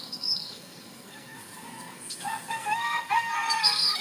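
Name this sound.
rooster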